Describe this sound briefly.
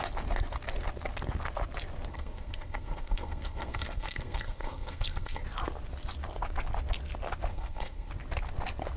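Close-miked eating sounds: wet chewing, biting and lip smacking on curried chicken and fried rice eaten by hand, heard as a constant run of quick sticky clicks, with the squelch of rice and curry being mixed by fingers.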